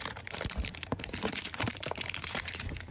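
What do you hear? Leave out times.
Cardboard trading-card hanger box being pried and torn open by hand: a dense, irregular run of crackling and crinkling.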